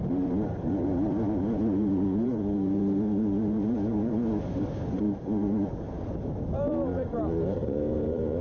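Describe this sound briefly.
Dirt bike engine heard close up from the rider's own bike, revving up and down over and over as it is ridden along a rough hillside track; the revving settles to a steadier note in the later part.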